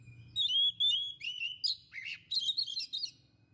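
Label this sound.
magpie-robin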